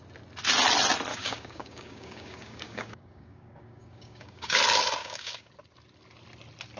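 Car tyre rolling over a plastic plate of rotini pasta, crushing it with a loud crunching and crackling. There are two such bursts about four seconds apart, each lasting about a second, with a few small cracks between them.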